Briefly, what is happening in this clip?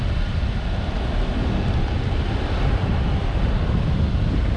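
Wind and road noise from a car driving a mountain road, rushing over the camera's microphone.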